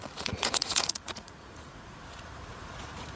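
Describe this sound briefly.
Tea-bag sachet crinkling as it is handled.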